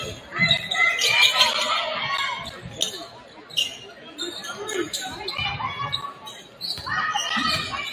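A basketball bouncing on a hardwood gym floor during live play, with people's voices calling out, all heard in the echo of a large gym.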